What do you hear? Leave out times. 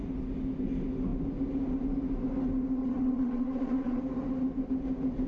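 81-760A/761A "Oka" metro train running, heard from inside the passenger car.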